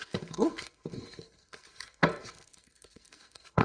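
Tarot cards being handled and shuffled by hand, with short sharp card taps about a second in, a little past two seconds, and near the end.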